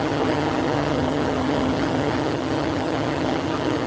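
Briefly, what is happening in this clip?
Briggs & Stratton Quantum engine on a walk-behind push mower running steadily at a constant speed, on a newly fitted carburetor and primer bulb.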